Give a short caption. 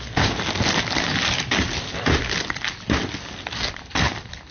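Plastic packaging crinkling and rustling as a packed suit set is handled and unwrapped.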